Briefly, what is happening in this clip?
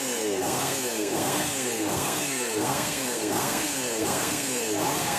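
Rebuilt 5200-type petrol chainsaw's two-stroke engine, fitted with a new piston, ring and cylinder, running steadily at idle.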